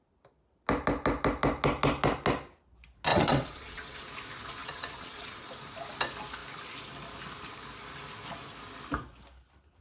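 A quick run of about ten sharp knocks, then a kitchen tap turned on and running steadily for about six seconds before it is shut off.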